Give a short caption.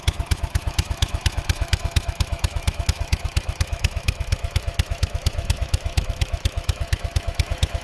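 Labor P20 walking tractor's air-cooled single-cylinder engine idling, a steady rapid beat of firing pulses with some mechanical clatter.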